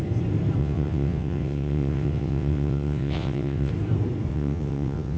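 Airliner cabin noise in flight: a steady low roar of the jet engines and rushing air, heard from inside the cabin. A faint short click comes about three and a half seconds in.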